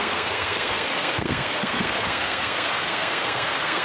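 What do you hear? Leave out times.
Waterfall pouring steadily, a loud, even rush of falling water that does not let up.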